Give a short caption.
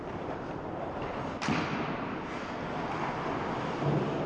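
Ice hockey play in an indoor rink: a steady noise of skating and play.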